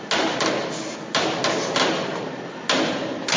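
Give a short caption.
Springboard dive: sharp thuds from the board as the diver works it and takes off.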